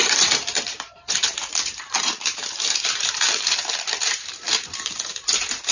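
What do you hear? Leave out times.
Crinkly plastic wrapping being peeled and torn off Mini Brands capsule balls by two pairs of hands.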